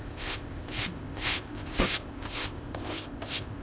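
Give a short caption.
Rust flakes being scraped and pushed across the sheet-metal floor of a furnace burner compartment with a small plastic tool: repeated, irregular scraping strokes. The rust was shed by the rotted burner tubes. A steady low hum runs underneath.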